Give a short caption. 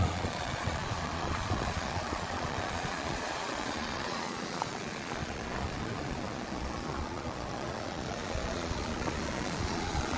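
Creek water rushing over a small rock waterfall and shallow riffles: a steady, even rush.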